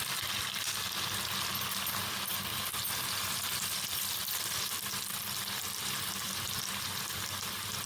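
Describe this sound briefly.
Masala-coated elephant foot yam slices deep-frying in hot oil.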